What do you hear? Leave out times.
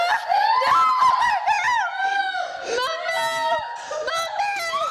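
High-pitched shrieking and laughter from young women, several voices overlapping in swooping squeals.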